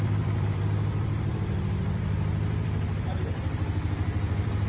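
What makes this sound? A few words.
diesel generator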